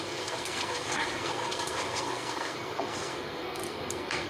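Panch phoron seeds sizzling in hot mustard oil in a nonstick kadai, a steady frying hiss with a few light clicks and taps.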